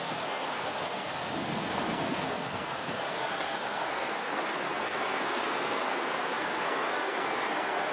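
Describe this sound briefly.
Fast-running floodwater rushing over a culvert, a loud steady rush of turbulent water.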